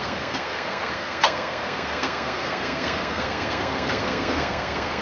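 Inside a Hino Selega HD coach driving through heavy rain: a steady hiss of rain and tyres on the wet road. A sharp click comes about one and a half seconds in, with a couple of fainter ticks.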